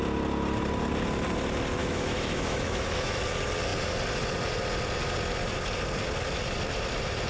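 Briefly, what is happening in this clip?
Go-kart engine heard from the driver's seat at racing speed, its pitch dipping and climbing again as the kart brakes and accelerates through the corners.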